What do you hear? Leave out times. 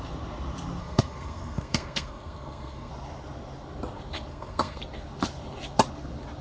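Tennis ball being struck and bouncing on a clay court.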